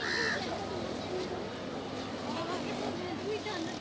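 Murmur of many people's voices, with one loud crow caw just after the start.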